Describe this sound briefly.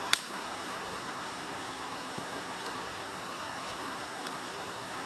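Steady rushing outdoor background noise.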